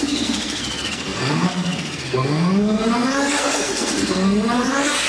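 Turbocharged Nissan Skyline R34 engine revved twice. Each time the turbo whine climbs with the revs, then falls away as the throttle closes, with the turbo flutter ('ffftuuu') of the spinning turbo on lift-off.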